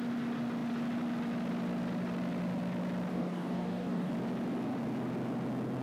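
Massey Ferguson 2800 tractor's Perkins V8 diesel engine running steadily under load. Its low note drops in pitch about one and a half seconds in and falls again near the end.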